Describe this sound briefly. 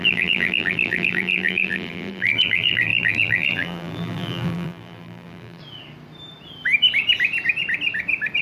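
Sooty-headed bulbul (kutilang) singing.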